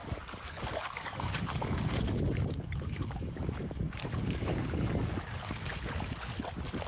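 A hooked steelhead splashing and thrashing in shallow river water, mixed with wading splashes, loudest about one and a half to two and a half seconds in. Wind rumbles on the microphone throughout.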